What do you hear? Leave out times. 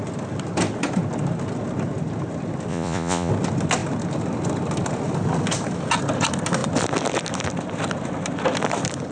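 Heavy rain and hail pelting a car's body, a dense hiss full of sharp ticks from hailstones striking.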